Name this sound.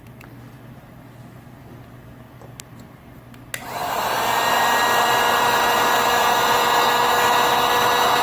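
heat gun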